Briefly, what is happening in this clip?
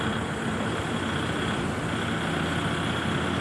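Kubota MU5502 tractor's four-cylinder diesel engine running steadily while the front loader's hydraulics lift the bucket, the engine note swelling slightly under the load.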